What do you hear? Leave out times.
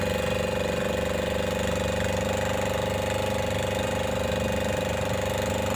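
A small boat's engine running steadily while the boat moves through the water.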